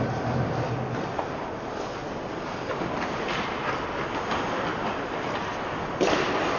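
Ice hockey on an indoor rink: the rink's steady background noise with light clicks of sticks and skates on the ice. Two loud, short scraping bursts come about six seconds in and near the end, like skate blades biting into the ice close by.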